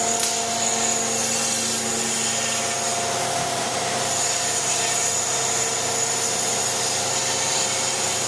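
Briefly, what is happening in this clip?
CNC router spindle running and its bit milling grooves into a solid wood door panel: steady machine noise with several held tones.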